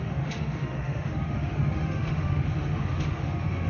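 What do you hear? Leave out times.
Steady low rumble of a road vehicle's engine, with a few faint clicks.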